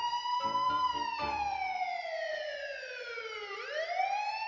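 A siren wailing. Its pitch rises over about a second, falls slowly for nearly three seconds, then rises again near the end.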